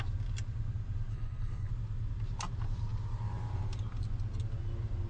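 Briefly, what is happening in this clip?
Porsche Panamera Turbo's 4.8-litre V8 running steadily, a low even rumble with no revving.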